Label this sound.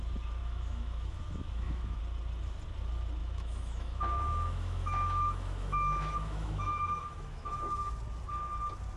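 forklift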